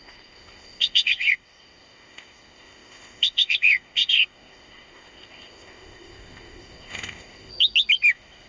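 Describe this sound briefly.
Female red-whiskered bulbul calling in its cage.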